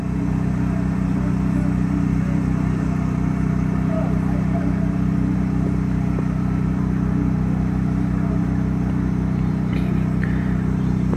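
A large vehicle engine idling steadily with a low, even hum, fading in at the start. A brief higher noise comes near the end.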